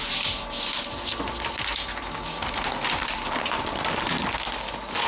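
Butcher paper rustling and crackling as it is folded over a brisket and pressed down by hand, with many sharp crinkles throughout.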